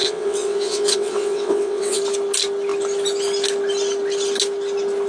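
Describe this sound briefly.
Kitchen knife cutting rolled warqa-pastry briouats on a bamboo cutting board: a few sharp taps of the blade against the board, the last two the loudest, over a steady hum.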